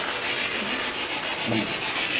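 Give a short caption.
A steady, loud hiss, like a rushing rub.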